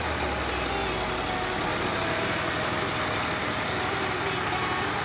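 Al-Ghazi 65 hp tractor's diesel engine running steadily under load while it powers a thresher, making a dense, loud, continuous din. A low note drops right at the start, then holds steady.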